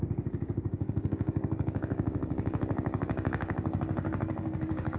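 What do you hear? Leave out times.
Bell UH-1 Huey helicopter flying over, its two-bladed main rotor beating in a rapid, steady pulse over a low engine drone.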